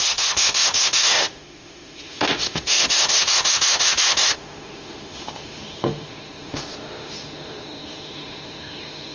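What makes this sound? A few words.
sanding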